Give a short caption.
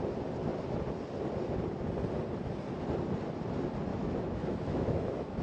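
Wind buffeting the microphone over the road noise of a car driving.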